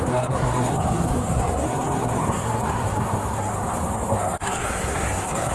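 Cicadas calling in the background, a steady high-pitched buzzing chorus.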